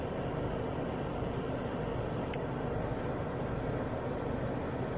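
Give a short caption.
Steady low running noise of a stationary car, heard from inside the cabin.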